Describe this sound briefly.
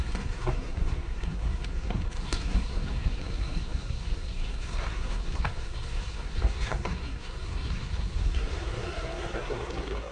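Mountain bike riding fast down a dirt forest trail, heard from the bike: a heavy low rumble of wind and knobby tyres over dirt, with clicks and rattles from the bike.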